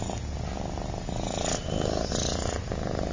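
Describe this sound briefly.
A tabby cat purring faintly, in soft pulses that come and go.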